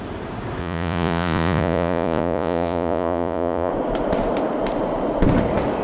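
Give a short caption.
City road traffic.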